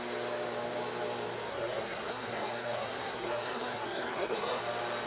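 Steady mechanical whirring noise with a low hum, even throughout.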